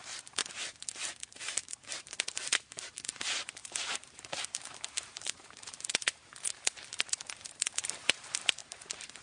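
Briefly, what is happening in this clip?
Open wood campfire crackling and popping.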